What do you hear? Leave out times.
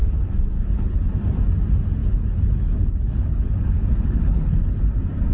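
Steady low rumble of road traffic.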